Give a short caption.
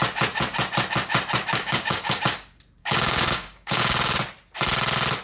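E&C 603 DE III M4-style airsoft electric gun, tuned to about 500 fps, firing.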